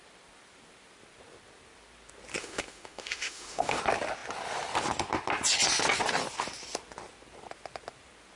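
A paper page of a picture book being turned: rustling and crinkling with small clicks, starting about two seconds in and fading out near the end.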